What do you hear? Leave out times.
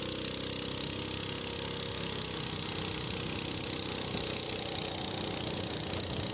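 Minibike's small engine running steadily under way.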